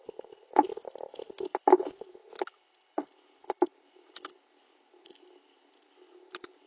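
Fire crackling: irregular sharp pops and cracks, a few of them loud, over a faint low hum and a faint high steady buzz.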